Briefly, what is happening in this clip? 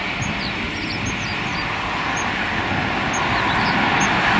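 Eurofighter Typhoon's twin EJ200 turbofans running at taxi power as the fighter rolls along the taxiway.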